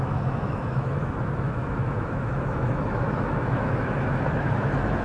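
Steady rumble of road traffic, growing a little louder near the end as a vehicle passes close by.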